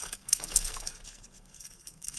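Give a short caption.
Fishing rod and reel being handled and cranked: a run of sharp metallic clicks and rattles.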